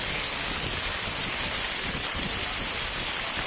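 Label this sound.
rain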